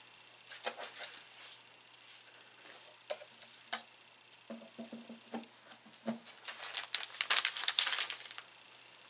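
Handling of sewing materials: cloth and paper rustling and crinkling, with scattered light taps and clicks. The rustling is busiest from about six and a half to eight and a half seconds in.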